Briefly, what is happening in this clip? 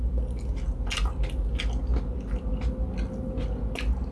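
Close-miked chewing of a mouthful of steamed dumplings, with many small wet clicks and smacks of the mouth.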